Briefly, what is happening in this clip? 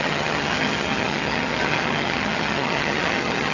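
Intermodal freight train's cars rolling past: a steady rumble of steel wheels on the rails.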